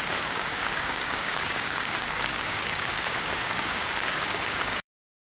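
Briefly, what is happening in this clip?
Heavy rain falling steadily: a dense hiss full of small drop patters.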